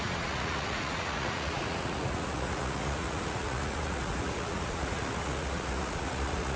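Steady rushing of a fast, swollen river running through rapids.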